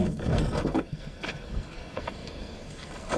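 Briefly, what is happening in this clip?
Headliner and roof trim being pulled down inside an old Mitsubishi Lancer: a few light clicks.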